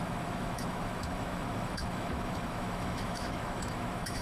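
Scattered light clicks and ticks of tweezers picking at burnt bologna stuck to a CPU's die, over a faint steady hum.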